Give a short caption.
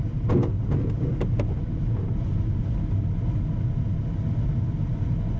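Tow plane's piston engine at takeoff power and the rush and rumble of an aerotow takeoff roll, heard from inside a glider's closed canopy.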